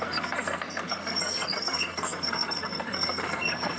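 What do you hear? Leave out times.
Hitachi hydraulic excavator travelling on its steel tracks: the diesel engine runs steadily under a clattering of track links, with a thin high-pitched squeal over it.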